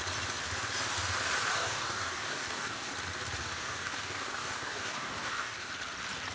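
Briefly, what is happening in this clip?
Motorcycle engine running while under way on the road, with an uneven low rumble that comes and goes.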